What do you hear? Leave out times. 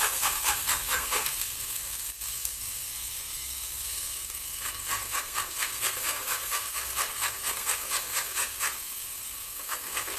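A few scattered knocks of things being moved about on a kitchen counter.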